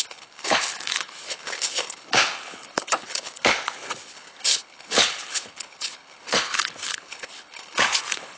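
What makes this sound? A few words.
axe chopping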